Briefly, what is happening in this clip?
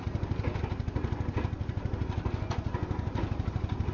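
Vintage wooden threshing machine running steadily, with the fast, even beat of the engine that drives it and a few sharp clicks.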